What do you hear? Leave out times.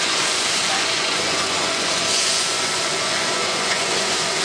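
Steady sizzling hiss of pad thai noodles frying in a hot wok over a gas burner.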